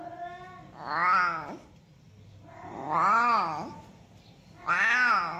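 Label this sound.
cat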